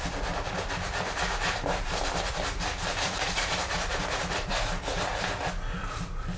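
Two-band badger shave brush scrubbing shave-soap lather on a face: a faint, quick, steady rubbing of wet bristles, as extra water is worked into the lather. The strokes ease off for a moment about six seconds in.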